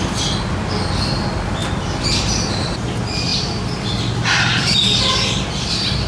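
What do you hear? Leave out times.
Small birds chirping.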